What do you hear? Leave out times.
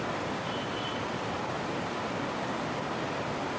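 Rocky mountain stream rushing over boulders and small cascades.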